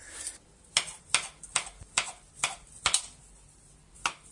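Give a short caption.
A kitchen knife cuts slices off a sausage on a wooden tabletop, the blade striking the wood with sharp taps.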